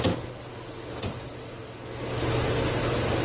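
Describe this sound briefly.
Steady hiss of steam through a Dunham No. 1 steam trap on a test rig, which still lets a little steam blow by past its imperfect, century-old seat.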